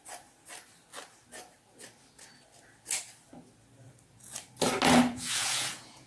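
Fabric scissors snipping through cotton fabric to trim off excess seam allowance: a series of about six short snips, roughly two a second, then a sharper click about three seconds in. Near the end comes a louder knock, followed by about a second of rubbing as a hand sweeps fabric scraps across a cutting mat.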